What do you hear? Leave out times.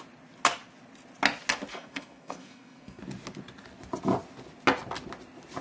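Two decks of tarot cards being handled and knocked together in the hands, giving a series of sharp, irregular clicks and taps of cardstock.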